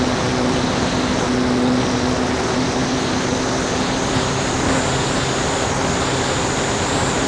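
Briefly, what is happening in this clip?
Radio-controlled model airplane's motor and propeller, heard from a camera mounted on the plane in flight: a steady low buzzing tone that breaks off briefly a few times, under heavy wind rush over the microphone.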